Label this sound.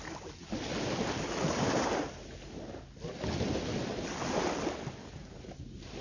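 sea waves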